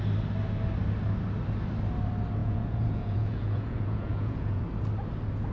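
Steady low engine drone over outdoor city ambience, with a faint whine briefly rising over it.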